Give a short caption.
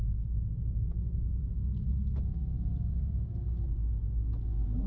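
Steady low drone of a Mercedes CLK55 AMG's V8 engine and road rumble, heard inside the cabin while the car drives along without revving.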